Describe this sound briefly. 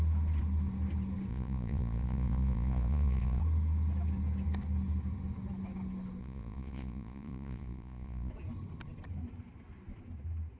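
Low, steady rumble of a double-decker tour bus driving along a road.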